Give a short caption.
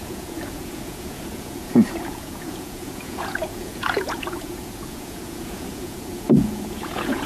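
Canoe paddling: soft paddle splashes and drips, with two sharp knocks against the canoe.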